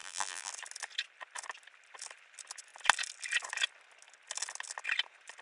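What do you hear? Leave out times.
Plastic layers of a Cosmos cube, a Rubik's-type puzzle cube with holographic stickers, being turned quickly by hand: rapid clicking and scraping in runs of turns with short pauses between them.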